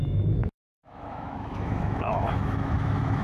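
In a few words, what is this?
car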